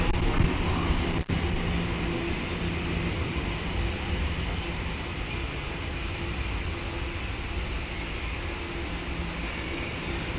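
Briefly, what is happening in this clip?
Tokyo Metro Ginza Line subway train pulling into an underground station.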